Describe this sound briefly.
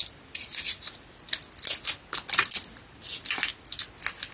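A lollipop's paper wrapper being torn open and peeled off by hand, crinkling and tearing in bursts with short pauses.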